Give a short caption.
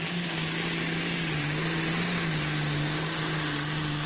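Super Farm class pulling tractor's diesel engine running flat out under load as it drags the weight sled: a loud, steady engine note that wavers slightly, over a strong high hiss.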